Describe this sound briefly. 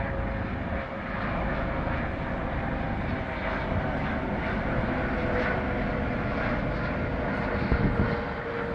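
Eurocopter MH-65D Dolphin helicopter in flight, its rotor and turboshaft engines running with a low rumble and a steady whine.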